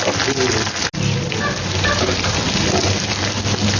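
Dried shrimp frying in hot oil with minced garlic and chili in a wok: a steady dense sizzle and crackle. The sound cuts out for an instant about a second in.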